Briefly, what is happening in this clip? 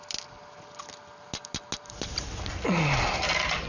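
A pneumatic stapler firing half-inch staples into a wooden door stop.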